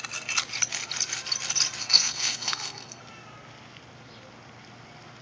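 Close handling noise: a dense, rapid crackling rattle that starts just after the beginning and stops about three seconds in.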